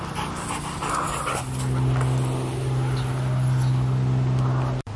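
A dog panting, over a steady low hum that breaks off abruptly about four and a half seconds in and resumes slightly lower in pitch.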